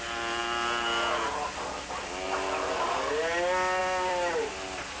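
Beef cattle mooing: two long moos, the second longer, its pitch rising and then falling.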